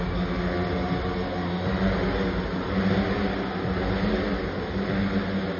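Several motorcycle engines revving together as the bikes circle inside a steel-mesh globe of death, a steady, overlapping engine drone with no let-up.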